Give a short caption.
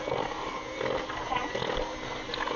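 Electric hand mixer running, its beaters churning flour into a wet cookie dough in a plastic bowl.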